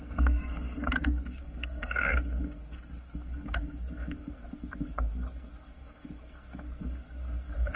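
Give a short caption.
Small wooden sailing dinghy under way: a steady low rumble of wind and water on the hull, with scattered sharp knocks and creaks from the boat and its fittings.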